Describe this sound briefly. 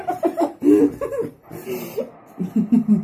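Young men snickering and chuckling, trying to hold back laughter.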